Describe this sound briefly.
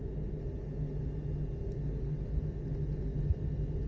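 Steady low rumble of a moving aerial ropeway gondola heard from inside the cabin, with faint high whines held through.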